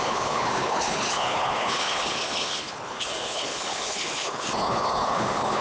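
Handheld cordless electric cleaning tool running, a steady hiss of rushing air as it clears dust from a computer board, easing off briefly a little past two and a half seconds in.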